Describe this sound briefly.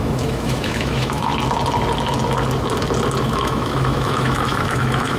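Coffee poured from a carafe into a ceramic mug.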